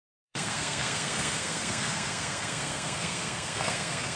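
Steady outdoor noise of wind on the camcorder microphone with a low rumble, cutting in suddenly about half a second in.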